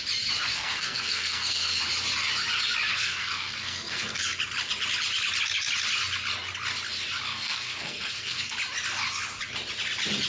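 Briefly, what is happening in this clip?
Flock of small green parakeets feeding together, calling constantly in a dense chatter of many overlapping high, scratchy squawks.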